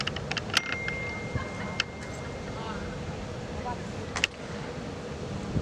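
Outdoor sideline ambience at a football field: wind on the microphone and distant, indistinct voices, with a quick cluster of sharp clicks about half a second in and two more single clicks later. A faint, thin, steady high tone runs through the middle of the stretch.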